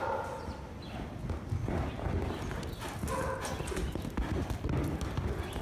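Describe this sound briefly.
Horse cantering loose on the deep sand of an indoor arena.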